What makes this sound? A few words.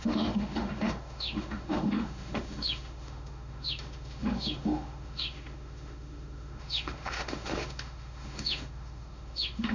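firewood sticks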